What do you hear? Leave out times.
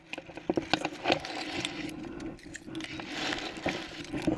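A large flock of snow geese calling, a dense continuous chorus of honks, with several loud rustles of dry grass brushing close to the microphone.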